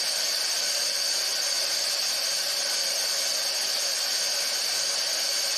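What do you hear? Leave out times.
Steady high-pitched hiss of pressurant gas flowing through the fill line into a rocket's tank, the tank being slowly pressurised.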